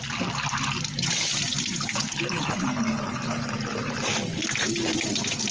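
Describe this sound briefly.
Spring water pouring in a thin stream from a metal pipe spout and splashing onto wet stone.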